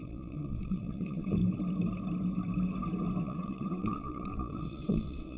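Underwater sound heard through a camera housing mounted on a diver propulsion scooter: the scooter's motor hums steadily as water rushes past, with a couple of brief thuds.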